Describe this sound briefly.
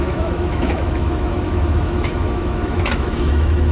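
Forklift running with a steady low rumble and hum while it offloads a pallet from a cargo van.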